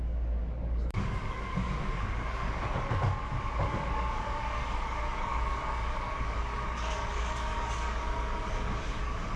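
Electric commuter train running, heard inside the passenger carriage: a steady rumble of wheels on rails with a steady high whine over it. The sound shifts abruptly about a second in, when the whine comes in.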